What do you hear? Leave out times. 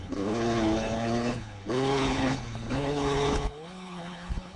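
TM Racing 125 two-stroke dirt bike engine, recorded from a helmet camera, revving up and falling back again and again as the rider works the throttle along the trail.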